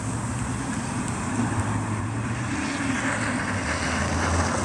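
Wind noise on the microphone over the faint, steady hum of an approaching three-wheeled electric trike driven by hub motors, growing slowly louder as it nears. The trike makes very little sound of its own.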